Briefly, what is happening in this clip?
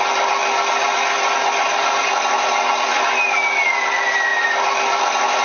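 Recorded P-51 Mustang engine sound played by a ShockWave sound module through two speakers in an electric RC P-51 Mustang, running steadily.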